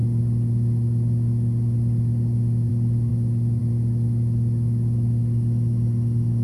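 Twin turbocharged six-cylinder piston engines of a Cessna 340 droning steadily in flight, heard inside the cabin: a strong, even low hum with a few fainter higher tones above it.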